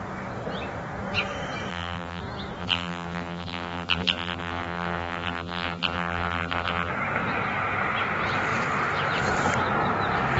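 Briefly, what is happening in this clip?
A bird giving a dozen or so short, high chirps at uneven intervals over a steady low hum.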